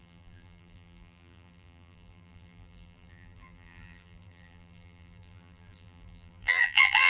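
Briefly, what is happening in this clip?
Red junglefowl roosters crowing.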